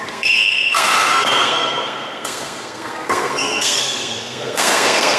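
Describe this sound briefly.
Badminton racket strings hitting a shuttlecock, about six sharp hits spaced irregularly through a doubles rally, each with a short ping and a trail of echo.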